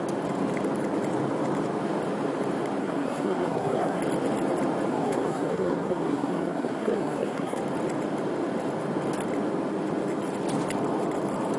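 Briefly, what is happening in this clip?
Steady road and engine noise of a moving car heard from inside its cabin.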